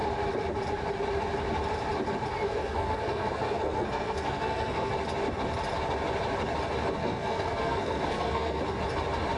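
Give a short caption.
The nose-suspended drive of a Jōmō Electric Railway Deha 101, its four Shibaura SE-132B traction motors and gears, whining loudly under power while climbing a steady grade, heard inside the car.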